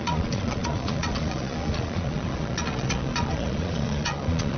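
Metal spatulas clinking against a hot iron tawa while mutton liver fries in masala: about ten irregular sharp clinks, some ringing briefly, over a steady low rumble.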